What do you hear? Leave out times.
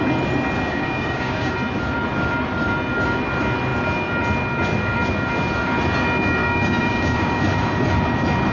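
A freight train rolls steadily through a grade crossing, its wheels rumbling and clattering over the rails. Over it.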